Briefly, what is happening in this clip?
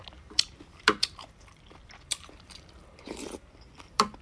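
Close-up eating sounds: a person chewing mouthfuls of noodle soup, with sharp, irregular clicks of chopsticks and a spoon against the plate and bowl.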